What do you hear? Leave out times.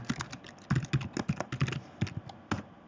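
Typing on a computer keyboard: runs of quick keystrokes broken by short pauses.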